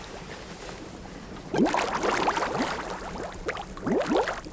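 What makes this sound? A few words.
water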